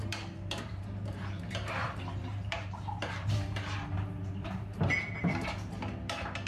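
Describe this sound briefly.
Metal spatula scraping and clinking against a frying pan while pieces of pork are stirred.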